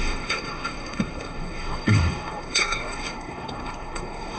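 Chopsticks and spoons clinking against ceramic bowls and plates during a meal: a few scattered sharp clinks, the loudest a little under three seconds in.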